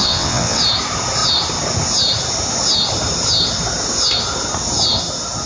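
Insects chirping in a steady rhythm, a high-pitched pulse about three times every two seconds. About three and a half seconds in comes a single sharp snap of a recurve bow's string as an arrow is shot.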